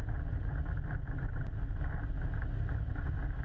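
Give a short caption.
Loud, steady rush of airflow and four-turbofan engine noise from a BAe RJ85 air tanker in low flight, picked up by a camera mounted on the outside of the aircraft, with a deep rumble under it, during a water drop.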